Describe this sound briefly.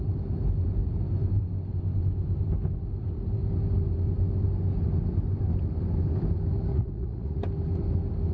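Airbus A321 landing rollout heard inside the cabin: a loud, steady rumble of the wheels on the runway and the engines.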